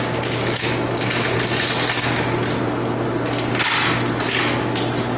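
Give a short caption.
Small parts being handled by hand: irregular rustles and light clicks, coming and going, over a steady low hum.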